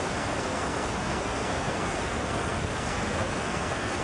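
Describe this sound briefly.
Steady wash of Atlantic surf breaking on the shore and around offshore boulders, an even noise with no distinct waves standing out.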